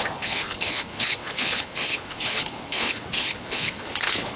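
Aerosol spray paint can sprayed in short hissing bursts, about three a second, thinning out near the end.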